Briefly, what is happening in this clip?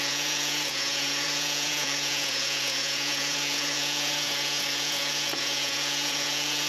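Handheld angle grinder with a hoof-trimming disc grinding down a cow's claw, the motor running steadily at full speed with its pitch dipping slightly now and then as the disc bites into the horn.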